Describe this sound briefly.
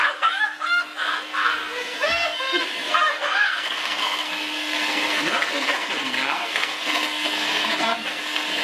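Electric hand mixer running steadily, its beaters whisking brownie batter in a bowl.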